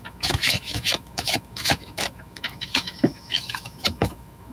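Tarot cards being handled and turned over: a quick irregular string of sharp card snaps and short rustles, the loudest ones about three and four seconds in.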